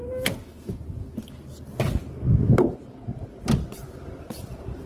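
Car hood release lever pulled with a sharp click about half a second in, then a few separate knocks and thuds of a car door being handled.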